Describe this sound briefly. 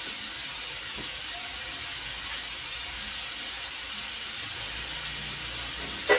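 Chicken and pork frying in a wok with a steady sizzle.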